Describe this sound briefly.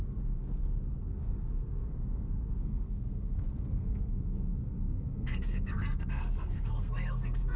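Steady road and engine rumble inside a moving car's cabin.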